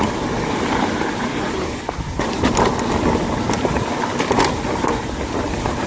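Mountain bike descending a dirt trail: steady rolling noise from the tyres on the loose, leaf-covered dirt, with sharp knocks and rattles from the bike over bumps, several of them in the second half.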